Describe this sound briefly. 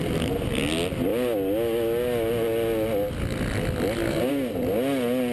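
Motocross bike's engine under race riding, its pitch rising and falling over and over as the throttle is opened and shut and the gears change, over a constant rush of noise.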